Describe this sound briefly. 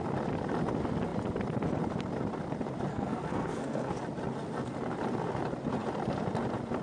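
Monotype XV ice yacht sailing fast at about 22–23 knots: a steady rushing rumble of its runners on the ice mixed with wind on the microphone, with scattered sharp ticks throughout.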